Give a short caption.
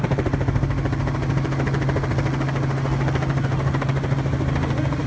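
Light two-bladed helicopter flying low overhead, its rotor chop and engine making a steady drone.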